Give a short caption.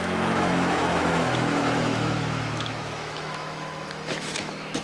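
A motor vehicle passing by.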